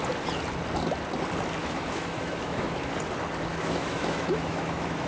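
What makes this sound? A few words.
boat on water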